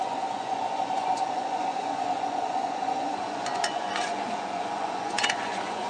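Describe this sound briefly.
Kitchen machinery giving a steady whine, with occasional sharp metallic clinks of utensils.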